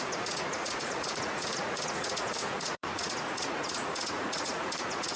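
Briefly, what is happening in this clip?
Hummingbird calls.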